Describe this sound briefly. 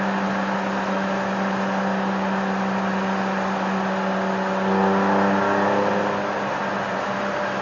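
Porsche 996 Carrera 4 flat-six engine and factory flap exhaust running at steady cruise, heard from inside the car and echoing in a road tunnel. The flap is held open because the flap relay has been removed.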